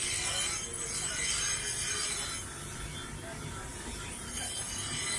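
Steel butcher's knife blade being ground on the spinning abrasive wheel of a bench grinder: a steady grinding hiss that eases off around the middle and picks up again near the end.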